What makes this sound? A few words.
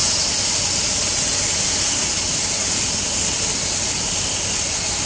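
insects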